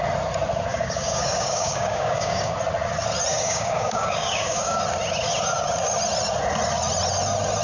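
Electric motor and gearbox of a 1/16 WPL RC truck whining steadily as it crawls up a grassy slope, with birds calling now and then in the background.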